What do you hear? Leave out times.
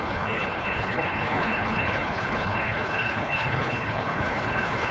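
Intermodal freight train rolling past very slowly: a steady rumble and grind of the cars on the rails.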